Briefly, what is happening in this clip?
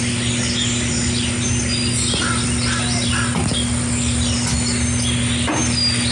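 Worn ceiling fan running with a steady low motor hum and a few scattered, irregular clicks. Birds chirp throughout.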